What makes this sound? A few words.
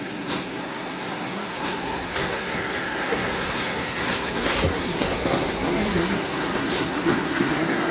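motorcycle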